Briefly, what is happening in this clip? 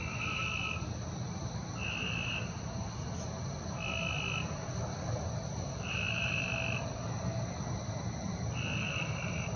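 A frog calling outdoors at night.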